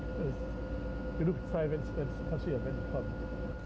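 A man speaking German over the steady low hum of a boat's engine, with a faint constant whine.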